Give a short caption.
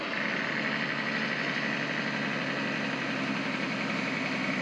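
Caterpillar C12 diesel engine of a loaded 2001 Peterbilt 387 log truck approaching, its pitch rising and falling several times.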